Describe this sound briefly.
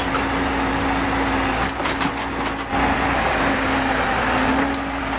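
Hyundai R140LC-9V crawler excavator's diesel engine running steadily as the machine is operated, swinging its upper body and raising the boom and bucket.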